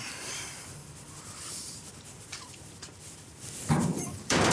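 A heavy tarp rustling as it is swung up over a dump trailer's side, then a sudden loud flapping rustle near the end as it lands.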